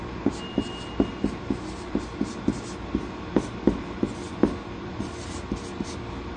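Dry-erase marker writing numbers on a whiteboard: a run of short taps and scratchy strokes of the felt tip against the board, stopping about five and a half seconds in.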